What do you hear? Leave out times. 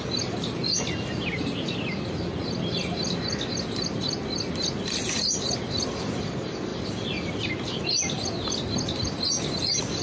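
Small birds chirping repeatedly in the background over soft handling of folded cotton cloth and a metal ruler.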